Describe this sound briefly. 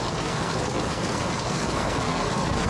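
Torrential rain falling steadily, drumming on the alley's pavement and on the tarps and awnings overhead.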